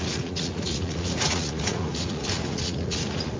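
A string of faint short hisses and rustles: a cologne atomizer being spritzed by hand, with clothing brushing a lapel microphone as the arm moves.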